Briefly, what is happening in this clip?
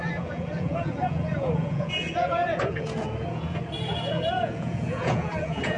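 Backhoe loader's diesel engine running steadily while its bucket works over broken concrete, with several sharp knocks from the rubble. Bystanders' voices carry over it.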